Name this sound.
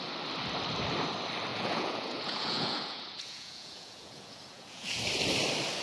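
sea waves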